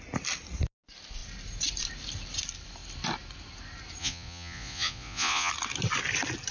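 Small round chili peppers being picked by hand: stems snapping off, leaves rustling and peppers dropping into a woven bamboo basket, heard as scattered short clicks and snaps. The sound cuts out completely for a moment about half a second in.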